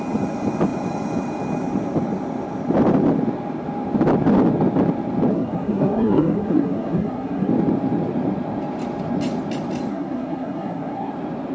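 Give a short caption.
Green Cargo electric locomotive standing with its machinery running.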